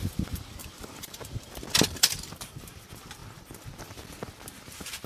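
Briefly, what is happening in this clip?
Hand truck with a clothes dryer rolling over stamped concrete: the wheels and load clatter and knock.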